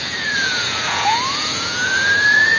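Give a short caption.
Fire service vehicles' sirens on emergency runs, in several short cuts.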